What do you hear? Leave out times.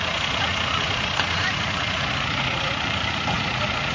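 A fire engine's motor idling steadily while it supplies the charged hose lines, a low even hum under a steady hiss.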